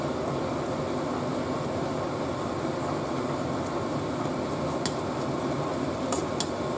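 A plastic spoon stirring glutinous rice simmering in a pot, over a steady hiss. The spoon knocks against the pot four times: once just after the start, once about halfway, and twice close together near the end.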